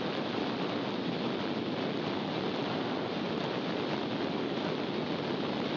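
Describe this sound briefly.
Loud, steady rush of airflow buffeting the microphone of a camera on a hang glider in flight.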